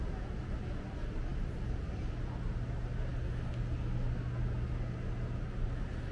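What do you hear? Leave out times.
City street ambience: a steady rumble of road traffic.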